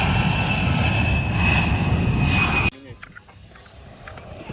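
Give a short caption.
A jet airplane flying overhead: a loud engine roar with a high whine that slowly falls in pitch.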